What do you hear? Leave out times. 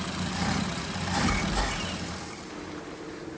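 A car engine running, heard from inside the car.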